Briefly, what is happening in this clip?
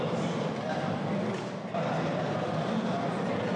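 Hubbub of many people talking at once in a large hall, a steady murmur with no single voice standing out.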